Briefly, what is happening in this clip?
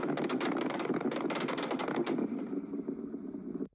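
Car exhaust crackling and popping rapidly while the engine revs, the pops of unburnt fuel igniting in the exhaust that throw flames.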